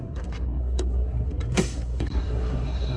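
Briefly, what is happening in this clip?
Lorry diesel engine running, heard inside the cab.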